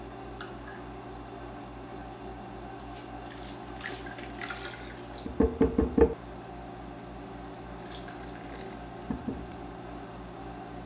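Milk poured from a metal measuring cup into a blender jar, the pour loudest for about a second halfway through, followed by smaller pours and clinks, over a steady low hum.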